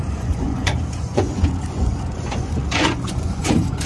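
Twin 200 hp outboard motors running steadily at trolling speed, with a few sharp knocks and clatters from fishing gear being handled, more of them in the second half.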